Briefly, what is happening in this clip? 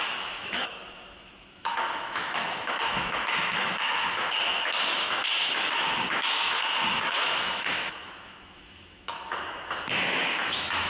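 Table tennis rallies: the ball clicking back and forth off bats and table at a quick even pace, each hit ringing in the large hall. Several rallies follow one another, each breaking off and starting abruptly.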